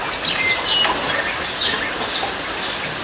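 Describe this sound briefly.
Light rain falling, a steady hiss, with short bird chirps here and there.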